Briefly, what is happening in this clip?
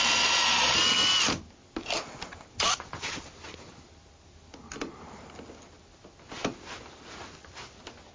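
Cordless drill boring a pilot hole between model railway track sleepers. It runs briefly, stops.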